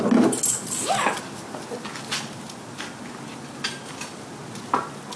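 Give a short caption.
Two dogs, a Rottweiler–golden retriever puppy and a border collie–shepherd mix, at play: scuffling and the patter of paws.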